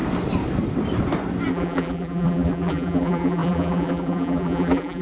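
A passenger train's coaches rolling along the platform, with a steady low drone and scattered sharp clicks of the wheels over the rail joints.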